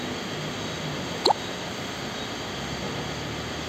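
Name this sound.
alignment clamp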